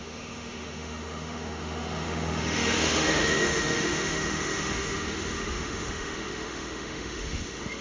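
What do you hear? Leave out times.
A motor vehicle passes by.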